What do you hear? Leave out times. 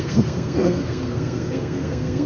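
Steady low rumble of background noise.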